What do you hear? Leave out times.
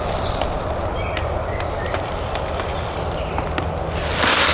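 Scotts grass seed pouring from its bag into the plastic hopper of a broadcast spreader, a steady hiss of falling seed.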